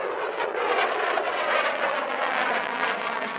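F-16 fighter's single jet engine roaring in a low pass overhead: a steady, loud rush with a crackling edge. It cuts off abruptly right at the end.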